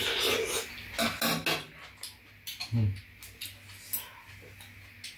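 Metal spoons and chopsticks clinking and scraping against soup bowls as two people eat dumpling soup: a series of short clinks, the sharpest about one and a half seconds in.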